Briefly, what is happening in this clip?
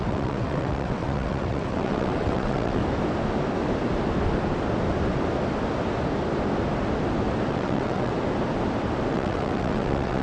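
Steady rush of flowing water from a mountain stream or river, an even hiss with no breaks.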